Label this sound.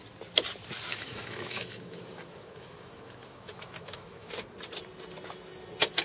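metal clicks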